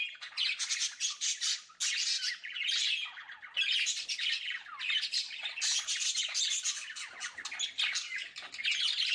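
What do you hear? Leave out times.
A flock of pet budgerigars chirping and chattering, a dense stream of chirps and sharp clicks from several birds at once.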